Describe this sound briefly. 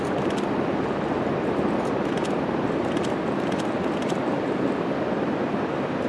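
Narrow-gauge Rhaetian Railway electric multiple unit (Capricorn type) running out of a tunnel on a curve: a steady rumble of wheels on rails, with faint high ticks now and then.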